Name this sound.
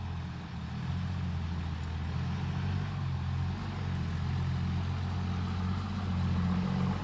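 dump truck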